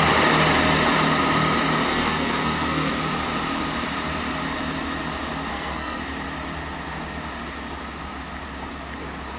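Diesel multiple unit pulling away, its underfloor engine note and running noise fading steadily as it recedes down the line. A little before the end the sound changes abruptly to a quieter, steady low rumble.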